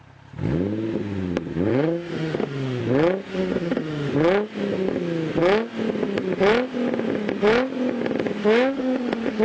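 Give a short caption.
Nissan 350Z's 3.5-litre VQ35DE V6 exhaust with the stock catalytic converters, revved repeatedly from idle.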